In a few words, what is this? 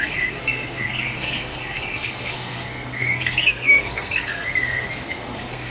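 birds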